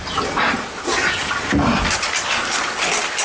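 A man's short groans, the clearest about one and a half seconds in, followed by a run of sharp clicks and rattles near the end as a louvered wooden door is opened.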